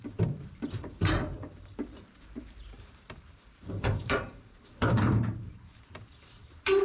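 Heavy metal clunks and knocks from a hand lever and its wheel linkage being worked in a welded aluminium boat hull, several separate strikes at uneven intervals. A short creak comes with the last strike near the end.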